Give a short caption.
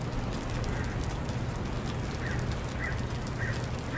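Steady rain falling on a wet paved surface, drops splashing into a thin sheet of standing water.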